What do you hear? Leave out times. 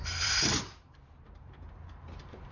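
Pneumatic air ratchet running in short trigger bursts on the transmission mount bolts.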